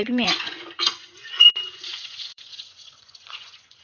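Water splashing and things clattering on wet pebbles beside a hand pump, with a short sharp squeak about one and a half seconds in.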